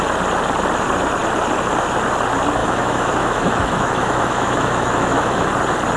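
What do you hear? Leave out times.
Large studio audience applauding steadily, many hands clapping at once.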